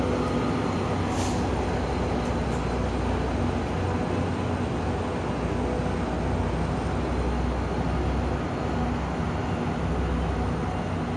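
Diesel commuter-train locomotives running: a steady, heavy low rumble from the Tri-Rail locomotive standing close by, as another train pulls out. A humming tone rides on top and fades out about halfway through.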